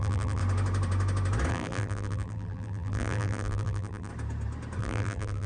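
A car's transplanted motorcycle engine idles, then is revved three times by hand on the throttle pedal, each rev rising and falling back. It runs with a knock that the owner puts down to connecting rod bearings worn so thin by oil starvation that they spun, leaving the rods slapping on the crankshaft.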